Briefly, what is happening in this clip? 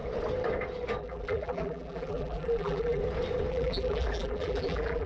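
Reel-type rock picker working a field: a steady mechanical whine over a low tractor rumble, with rocks, dirt and roots clattering against the turning steel tines and hopper in frequent knocks and clicks.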